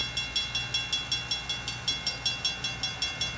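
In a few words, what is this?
train horn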